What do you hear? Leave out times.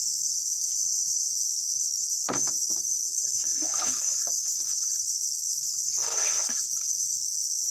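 Steady, high-pitched drone of insects in a mangrove swamp. It is broken now and then by short knocks and splashes of water as someone moves about in a small boat and climbs onto a fallen log.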